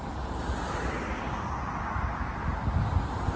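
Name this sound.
airplane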